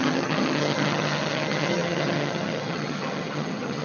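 Garbage truck's diesel engine running as it drives along a snow-covered street, slowly fading, over a steady hiss.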